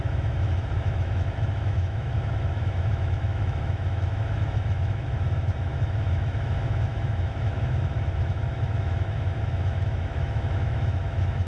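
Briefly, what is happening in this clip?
Single-engine light aircraft's engine and propeller droning steadily, heard inside the cockpit: a deep, even throb with a few steady higher tones above it.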